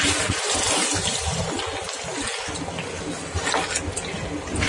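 A spatula stirring potatoes through freshly watered gravy in an aluminium kadhai: a wet, sloshing scrape, with sharper strokes of the spatula about three and a half seconds in and near the end.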